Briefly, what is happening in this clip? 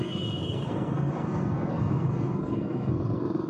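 Steady city street traffic.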